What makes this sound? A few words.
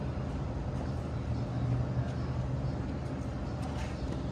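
engine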